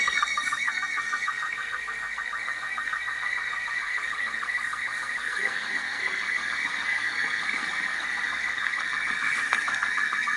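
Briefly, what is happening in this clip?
Slow-scan television (SSTV) picture signal played through a CB receiver's speaker.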